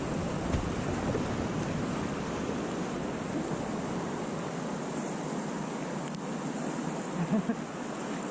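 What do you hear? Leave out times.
Whitewater river rapids rushing steadily, heard close up from the kayak.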